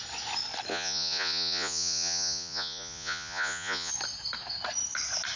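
Stiff sweet chestnut bark being handled and folded into a container on a wooden stump: scattered light clicks, crackles and knocks.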